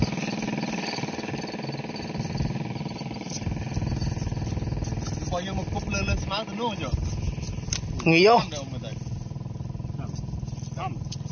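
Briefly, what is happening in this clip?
A motorcycle passing close by.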